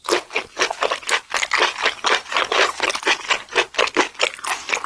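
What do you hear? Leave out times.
Close-miked chewing of raw flatfish sashimi, firm and springy flesh: a continuous run of quick wet clicks and smacks.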